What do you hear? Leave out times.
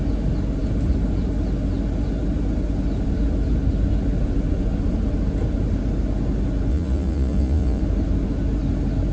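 Steady engine and road rumble heard inside a moving car's cabin, with a few sharp clicks or knocks scattered through it.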